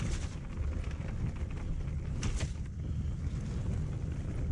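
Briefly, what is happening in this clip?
Steady wind rumble on the microphone and tyre noise from a mountain bike riding a wet forest trail, with a few sharp knocks and rattles as the bike goes over bumps.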